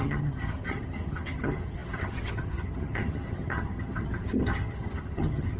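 Plastic oil-fill dipstick being twisted into the threaded fill port on a small engine's aluminium crankcase: faint scattered clicks and rubbing, the sharpest click about four and a half seconds in.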